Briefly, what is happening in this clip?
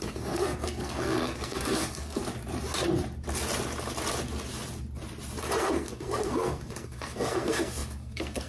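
Zippers on soft insulated lunch bags being pulled open and closed, among rustling and light knocks as items are handled in the bags.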